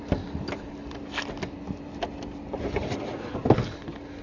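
Cookware and containers being handled and shifted about: a string of light clicks and knocks, the loudest near the end, over a steady low hum.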